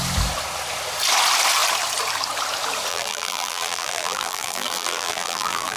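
Swimming-pool water splashing and lapping as a swimmer surfaces at the edge and swims breaststroke, in several surges of splashing.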